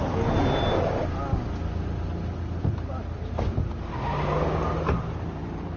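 A car engine running under a scuffle, with men's shouts and two sharp knocks, about three and four and a half seconds in.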